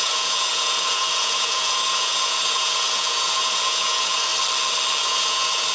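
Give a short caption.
A motor-driven machine running steadily: an even hiss with a constant whine that never changes.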